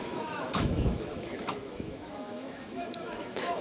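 A single sharp thud of a football being kicked, under a second in, over faint distant shouts from players on the pitch.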